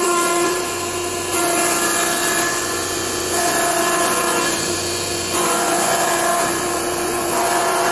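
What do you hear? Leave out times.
Log sawdust making machine's high-speed rotating cutter grinding a log into sawdust as the belt conveyor feeds it in.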